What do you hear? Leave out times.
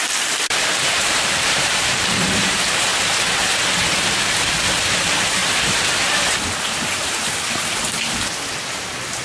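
Steady rain falling on muddy puddles, wet earth and clay roof tiles, with water dripping off the tiles.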